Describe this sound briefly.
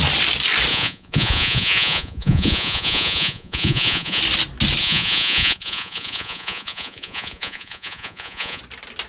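Hand ink brayer rolled back and forth over an inked aluminium-foil litho plate.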